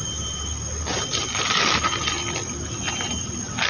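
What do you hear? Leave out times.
Insects droning in a steady high-pitched chorus.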